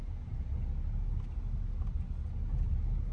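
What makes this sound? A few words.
vehicle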